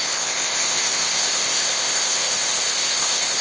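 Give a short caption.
Small waterfall cascading over rocks: a steady rush of falling, splashing water.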